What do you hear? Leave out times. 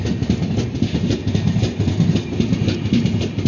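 Passenger train running at speed, heard from an open coach door: steady rumble with rapid wheel clatter over the rails.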